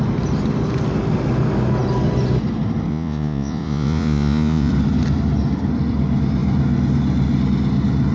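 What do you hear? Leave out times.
A steady low drone of heavy diesel engines under outdoor road traffic.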